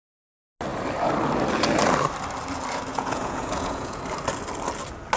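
After nearly a second of silence, skateboard wheels rolling on concrete and scraping along a concrete ledge, with small clicks from the board. Near the end come two sharp clacks of the board in quick succession.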